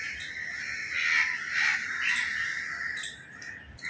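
Crows cawing, several calls overlapping, dying down about three and a half seconds in.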